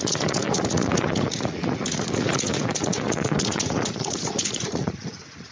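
Aerosol can of black spray paint being shaken and sprayed: quick rattling clicks of the mixing ball over a hiss, with wind on the microphone, dying down about five seconds in.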